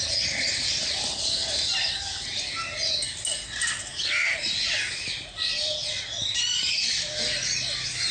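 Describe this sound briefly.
Many birds chirping and calling in a dense chorus of short, high calls, with a few louder clusters of calls.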